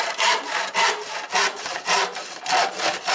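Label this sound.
handsaw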